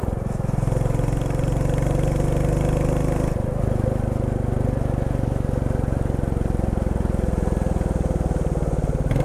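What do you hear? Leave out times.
Royal Enfield Classic 350's single-cylinder engine and exhaust thumping while riding. The pitch climbs in several pulls and drops back between them.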